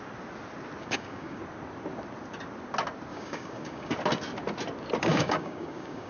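Scattered metal knocks and clunks from a snowblower's sheet-metal frame as its rear engine half is tilted away from the front auger housing. The loudest burst of clunks comes about four and a half seconds in.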